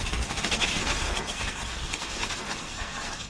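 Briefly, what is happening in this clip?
Mountain bike descending a muddy trail, its brakes squealing in a steady high tone in stretches.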